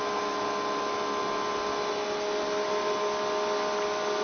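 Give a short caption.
Pressure cleaner running under load, spraying water through a rotary floor-cleaner attachment pushed across a hard floor: a steady hiss of spray over a constant motor and pump hum.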